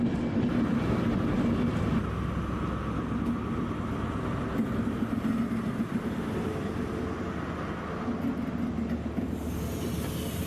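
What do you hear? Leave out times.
InterCity 125 High Speed Train moving along the platform, its Class 43 power car's diesel engine running with a steady hum and rumble, a whine, and some wheel squeal.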